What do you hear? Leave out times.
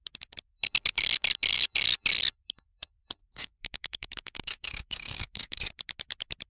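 Recorded swiftlet calls.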